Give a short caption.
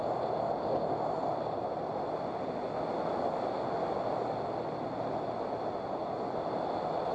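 Motorcycle on the move: a steady rush of wind and engine noise, with a faint steady high whine.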